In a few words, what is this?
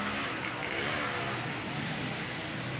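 street traffic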